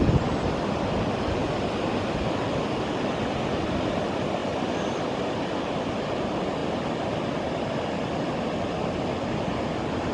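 Steady noise of surf breaking on a sandy beach, mixed with wind on the microphone; a gust buffets the microphone right at the start.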